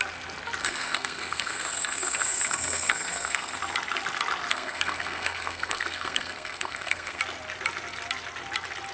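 Marinated chicken pieces deep-frying in hot oil in a small pan: a steady sizzle dotted with many small pops and crackles. The sizzle swells louder briefly about two seconds in.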